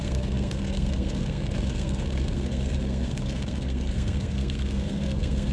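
Steady engine and road noise heard from inside a vehicle cruising at highway speed on a wet road, a low hum with a constant rushing wash over it.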